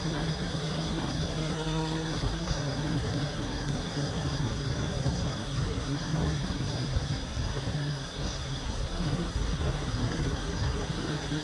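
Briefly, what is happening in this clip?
Six brushless motors and 11x5.5 propellers of a HobbyKing 650X6 hexacopter in flight, heard up close from its onboard camera: a loud, steady hum of several tones over a rushing noise.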